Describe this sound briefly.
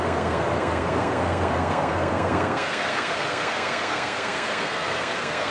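Steady in-flight cabin noise inside a KC-135 Stratotanker, the hiss of its engines and the airflow.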